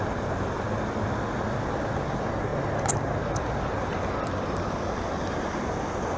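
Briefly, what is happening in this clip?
Steady rush of water from a small rock waterfall feeding the pond, with a few sharp clicks from a baitcasting reel being handled.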